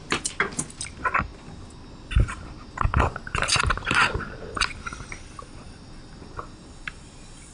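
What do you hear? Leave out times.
Handling noise from a camera being repositioned by hand.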